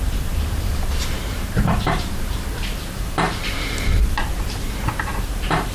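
Hands adjusting a clay model: about six light clicks and knocks scattered unevenly, over a steady low room hum.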